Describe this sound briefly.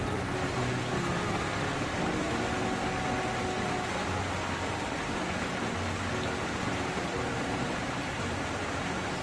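Water pouring from a boulder waterfall into a swimming pool, a steady splashing rush.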